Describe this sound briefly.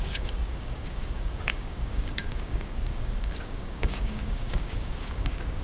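Irregular small clicks and ticks of steel wrap-and-tap pliers against sterling silver ring wire as the wire is bent and its ends worked together, over a low rumble.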